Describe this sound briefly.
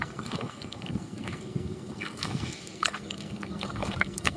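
Shallow floodwater sloshing and splashing around men wading and working a fishing net by hand, with scattered small splashes.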